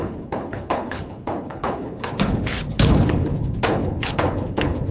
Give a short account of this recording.
Interaccion en el espacio público por el Grupo de Activacion Sonora en el dia mundial de la escucha WLD2016